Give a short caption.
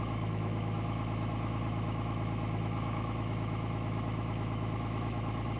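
2003 Dodge Ram's 5.9-litre Cummins inline-six turbo diesel idling steadily, heard from inside the cab. The engine is still cold after sitting overnight at about −16 °C without a block heater.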